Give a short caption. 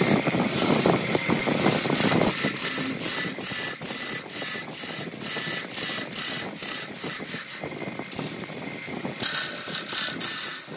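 Wood lathe spinning a redwood workpiece while a hand-held turning tool cuts into it.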